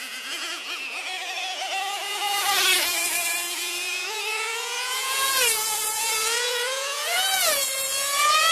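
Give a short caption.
F2A control-line speed model aircraft's 2.5 cc two-stroke engine running flat out at a very high pitch.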